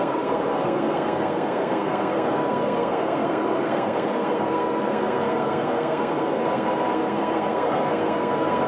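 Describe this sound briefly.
Hand hammer striking a red-hot steel blade blank on a steel plate anvil, each blow ringing.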